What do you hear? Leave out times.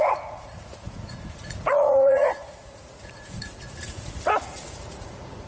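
A beagle baying, about eleven long drawn-out bawls.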